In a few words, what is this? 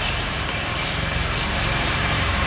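vegetable cutting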